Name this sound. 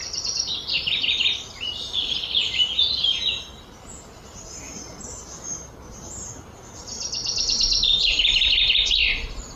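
animal calls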